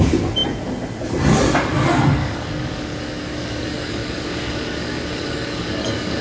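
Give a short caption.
Sliding enclosure door of a Haas VF-4SS vertical machining center.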